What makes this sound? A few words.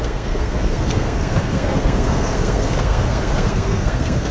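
car driving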